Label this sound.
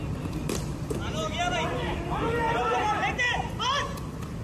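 voices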